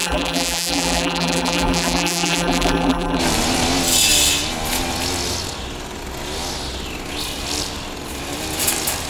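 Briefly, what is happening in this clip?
Petrol-engined grass trimmer (brush cutter) running while cutting grass, its small engine's pitch wavering up and down with throttle and load.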